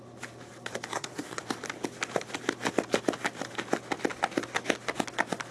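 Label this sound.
dog digging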